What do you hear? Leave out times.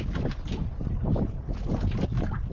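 Wind buffeting the microphone, with water splashing and lapping against the hull of a small outrigger boat at sea.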